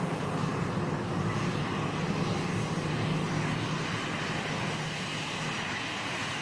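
Airbus A321's twin jet engines running steadily at low taxi thrust as the airliner taxis close by, a mix of rumble and whine. The whine grows a little stronger near the end as the aircraft turns toward the microphone.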